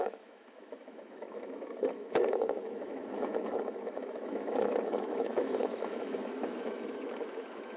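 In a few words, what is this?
traffic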